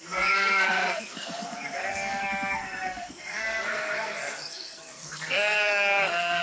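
Sheep bleating: four long, quavering bleats one after another.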